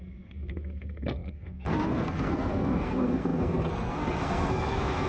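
Onboard sound of an RC44 racing yacht under way. At first there is a muffled low rumble with a few short knocks; about two seconds in it gives way to a louder, steady rush of wind on the microphone and water streaming past the hull.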